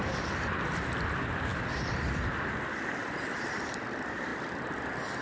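Wind buffeting the phone microphone over choppy water, a steady rushing noise with a heavy low rumble that eases about two and a half seconds in.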